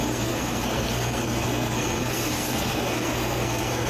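Steady low mechanical hum with an even background hiss.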